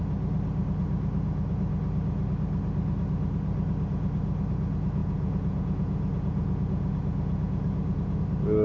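Diesel semi-truck engine idling while parked, a steady low hum with a fast, even pulse. About eight and a half seconds in there is a brief murmured voice.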